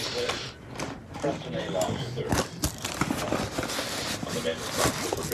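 Rustling and small clicks of gear being handled in an EMT bag's back compartment, with one sharp click about two and a half seconds in.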